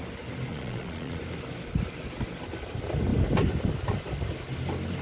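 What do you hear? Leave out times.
Plastic toy house carry case being handled: a few light clicks from its plastic latches and shell.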